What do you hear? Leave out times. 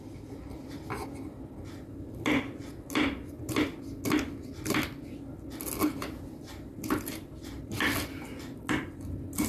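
Kitchen knife slicing small chillies on a wooden cutting board.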